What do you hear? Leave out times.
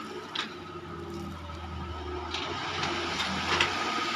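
Doosan DX140 wheeled excavator's diesel engine running steadily under load as the machine lifts and swings a loaded bucket of soil, with a steady high whine over the engine and a few short clanks.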